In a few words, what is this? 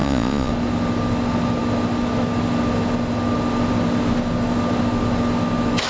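hammer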